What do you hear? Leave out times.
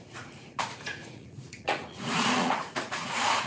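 Household handling noises as a small round metal tabletop mirror is fetched and set up: a couple of sharp knocks.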